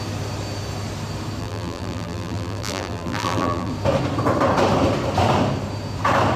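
Bowling-alley machinery running with a steady low hum. From about three seconds in comes a run of clattering knocks and rattles, loudest near the end.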